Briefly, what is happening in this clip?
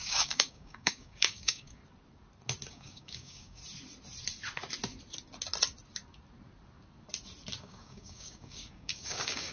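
Paper being torn and handled by hand: scattered crackles and rustles.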